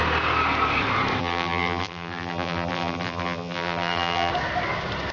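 A woven hand fan waved briskly over a charcoal brazier, making a steady rush of air. It cuts off abruptly about one and a half seconds in and resumes at once.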